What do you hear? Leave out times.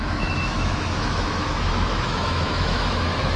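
Motorboat engine on the river: a steady engine rumble with a rushing hiss that grows slowly louder.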